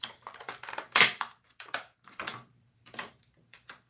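Thin clear plastic bag crinkling and rustling in irregular bursts as it is handled and pulled off a vinyl figure, the loudest crackle about a second in.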